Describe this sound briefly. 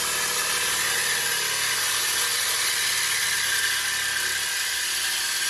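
Reciprocating saw (Sawzall) cutting through the Tahoe's exhaust pipe to free the stock muffler, running steadily as it saws.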